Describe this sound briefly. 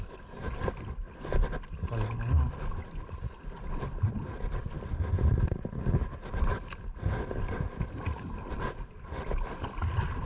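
Sea water sloshing and slapping against the hull of a small outrigger boat while a conventional jigging reel is cranked in. Frequent knocks of handling noise sound close to the microphone, and a faint steady hum sits underneath.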